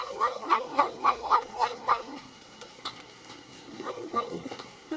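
Domestic cat mumbling a quick run of short, wavering calls, a "nom nom nom", about three a second. It stops about two seconds in, with a few fainter calls near four seconds.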